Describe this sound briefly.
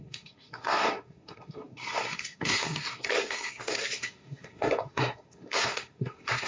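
Trading-card packs being handled: crinkling wrappers and cards rustling and sliding in a string of short bursts.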